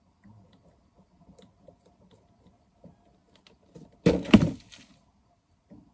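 A cardboard rabbit trap's flat cardboard door closing over the box opening with a burst of thuds and rattling lasting about half a second, about four seconds in. Before it, faint scattered scuffs come from the rabbits moving on the straw inside the box.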